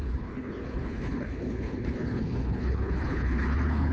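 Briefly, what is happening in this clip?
Wind gusting over the microphone in front of a supercell's gust front.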